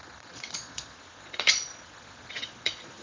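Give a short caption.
Serrated knife and its sheath being handled: scattered clicks and clacks as the blade goes into the sheath and its clips and straps knock together.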